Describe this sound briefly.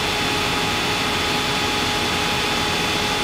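Steady rushing noise with several steady whining tones inside a Boeing 747-200 full-flight simulator's cockpit: the simulator's reproduced jet-engine and airflow sound on final approach.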